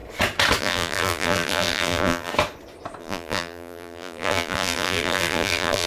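A deck of tarot cards being shuffled by hand in quick runs of crisp clicks and riffles, pausing for a couple of seconds in the middle before starting again.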